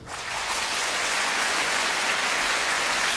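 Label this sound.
applause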